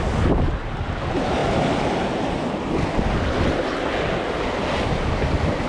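Waves washing and breaking over the jetty rocks, with wind buffeting the microphone in a steady low rumble.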